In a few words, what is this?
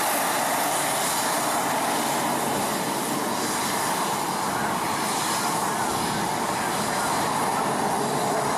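jet engine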